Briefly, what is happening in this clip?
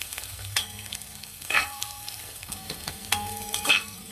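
Onions, scallions and pepper frying in oil in a metal wok, sizzling steadily.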